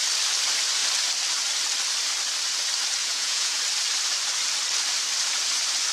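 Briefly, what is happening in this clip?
Small waterfall pouring steadily over rock, a continuous rush of falling water.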